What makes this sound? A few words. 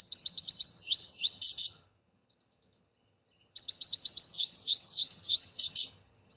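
canary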